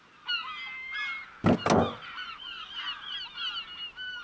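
Birds calling with many short, quick chirps throughout, and two sharp knocks close together a little under two seconds in.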